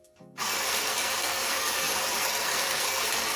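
Sewing Genie battery-powered mini sewing machine running off its push button, its small motor starting about half a second in and then running steadily and loudly.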